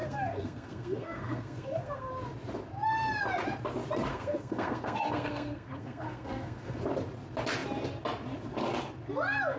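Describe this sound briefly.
Young children's high-pitched voices, chattering and calling out in short rising-and-falling cries as they play.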